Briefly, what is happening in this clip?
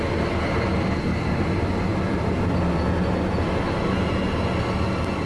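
Steady rumbling mechanical drone with a low hum, like heavy machinery or a train.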